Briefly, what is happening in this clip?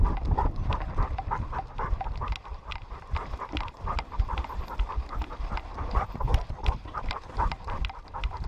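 A dog running hard on a dirt trail, panting rapidly, with a fast, continuous patter of its paws on the ground, heard close up from a camera strapped to the dog.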